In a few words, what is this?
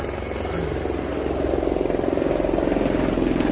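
engine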